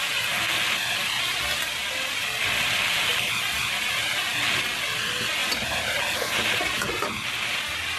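Pork and vegetables sizzling steadily in a pot as shrimp paste is added and stirred in, with a few sharp clicks of a metal spoon against the pot late on.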